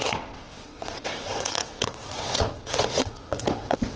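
A cardboard box being unpacked: a knife cutting the plastic packing straps, then cardboard flaps opened and plastic wrap handled, an irregular run of short scrapes, rustles and taps. A single sharp click, the loudest sound, comes about three and a half seconds in.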